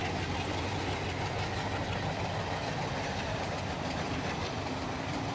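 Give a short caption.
WDM3A ALCO locomotive's 16-cylinder diesel chugging as it hauls a long passenger train past, with the coaches' wheels clattering over the rails.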